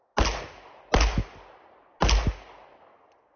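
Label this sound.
pistol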